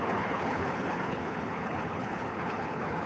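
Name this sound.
background noise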